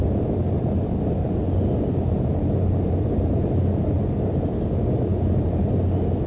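Steady cabin drone of a Boeing 737-800 in flight on its landing approach: the low, even rumble of its CFM56 engines and airflow heard from inside the passenger cabin, with a constant deep hum underneath.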